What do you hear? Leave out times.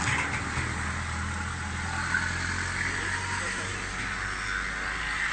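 A car engine running with a steady low hum over street traffic noise.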